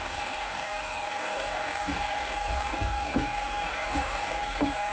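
Motor-driven paddle mixer stirring paint in a tank, running steadily with a constant whine. A few dull knocks come from about two seconds in.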